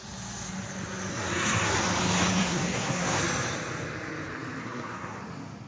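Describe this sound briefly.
A motor vehicle passing by.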